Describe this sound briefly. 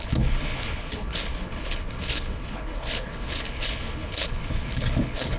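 Plastic layers of a MoYu Meilong 10x10x10 puzzle cube being turned one-handed during edge pairing.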